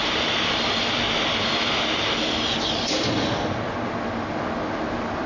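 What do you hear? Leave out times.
TIG welding arc on stainless steel hissing steadily.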